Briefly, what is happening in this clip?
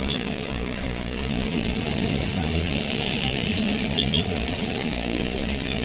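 Steady traffic noise from a jam of idling cars and motorcycles at the roadside.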